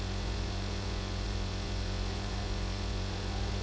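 Steady low electrical mains hum with a faint hiss under it.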